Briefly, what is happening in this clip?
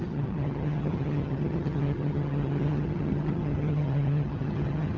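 Steady street traffic noise from passing motor vehicles.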